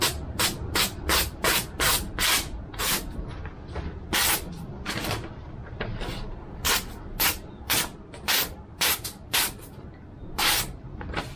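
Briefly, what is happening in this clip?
Freshly sharpened KAI kitchen knife slicing through a hand-held sheet of paper: a run of many short, hissing cuts.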